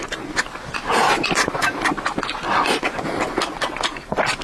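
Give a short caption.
Close-up eating sounds of two people having rice and braised pork belly with preserved mustard greens.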